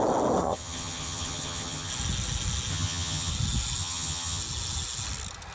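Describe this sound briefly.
Wind rumbling on the phone's microphone while riding a bicycle along a road, with a steady hiss of the tyres rolling on the pavement.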